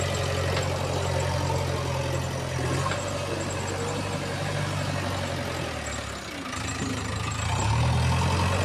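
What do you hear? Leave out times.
Diesel engine of a JCB 3DX backhoe loader running while the loader arm lifts and swings a bucket of stone chips.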